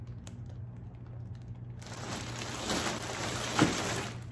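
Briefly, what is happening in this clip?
A large plastic mailer bag crinkling and rustling as it is handled, in three bursts with quieter gaps between.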